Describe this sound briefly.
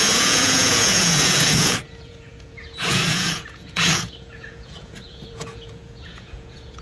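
Electric drill boring up through a gutter-trim side-skirt extension on a BMW E92's sill.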